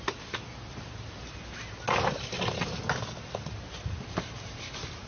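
Loose stones knocking and clacking together as they are handled: a handful of sharp knocks, the loudest a short clatter about two seconds in.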